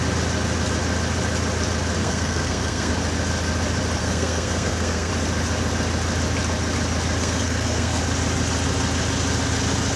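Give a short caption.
A boat's engine running steadily with a low drone, under a constant hiss.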